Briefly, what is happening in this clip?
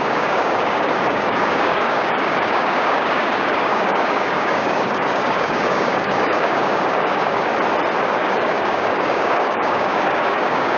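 Steady rushing noise of an FPV Raptor electric RC plane in flight, picked up by its onboard camera. Airflow and the motor and propeller blend into one even rush with no clear tone, holding level throughout.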